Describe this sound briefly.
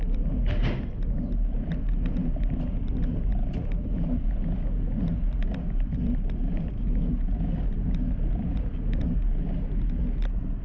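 Wind buffeting the microphone of an action camera riding on a moving road bicycle, a steady low rumble mixed with tyre noise on the pavement and scattered sharp clicks and rattles from the bike.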